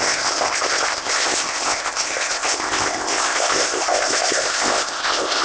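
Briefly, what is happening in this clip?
A hooked lenok thrashing at the water's surface right beside an inflatable boat.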